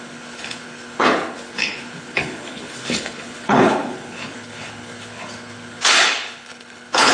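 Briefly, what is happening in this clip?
Sharp metal clanks and knocks from hand tools working a seized lower kingpin bushing out of a Dana 60 steering knuckle.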